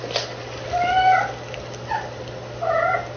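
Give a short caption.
Young kitten mewing: about five short, high cries over the back half, each rising and falling in pitch.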